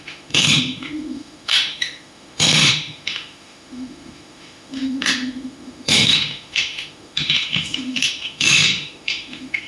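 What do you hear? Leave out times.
Plastic pieces of a cheap Rubik's cube clicking and snapping as it is prised apart by hand, in irregular sharp clicks with about half a dozen louder snaps, and small pieces knocking on the table.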